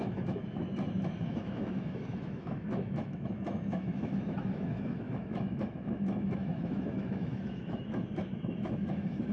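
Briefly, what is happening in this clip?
PKP Intercity passenger coaches rolling past with a steady low rumble, their wheels clicking over the rail joints.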